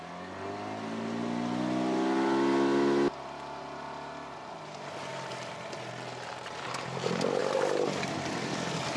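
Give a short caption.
Boat outboard motor accelerating.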